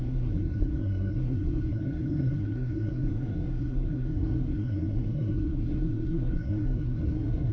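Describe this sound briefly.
Boeing 777-300ER's GE90-115B turbofan heard from inside the cabin at the window over the wing, under a heavy low rumble.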